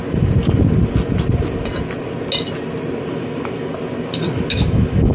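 Close-up chewing of a mouthful of lettuce salad, crunching in two spells, with a fork clinking against the plate a few times in between.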